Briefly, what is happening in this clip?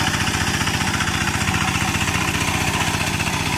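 Two-wheel walk-behind hand tractor's engine running steadily with a fast, even chugging as it ploughs through a flooded paddy field.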